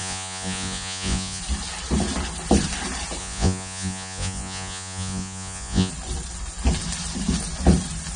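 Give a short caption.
Corned beef, diced potatoes and onions sizzling in a stainless steel frying pan.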